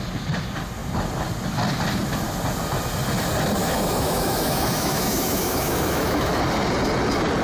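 Two coupled DB Regio Bombardier Talent 2 electric multiple units rolling past close by. As the train nears, its wheels click over rail joints, then the sound grows into a steady rushing rumble with a hiss that is strongest around the middle.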